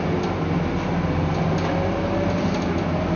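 Iveco Crealis city bus running, a steady low drone with a faint whine that rises in pitch through the middle.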